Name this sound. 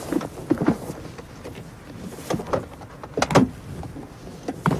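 rummaging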